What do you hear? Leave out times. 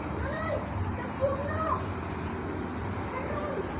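Night ambience: a steady high insect drone and a low, uneven rumble, with a handful of short, faint rising-and-falling calls spread through it.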